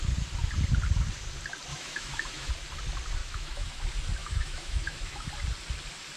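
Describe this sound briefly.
Shallow creek trickling over rocks: a steady rush of water flecked with many small, bright plinks.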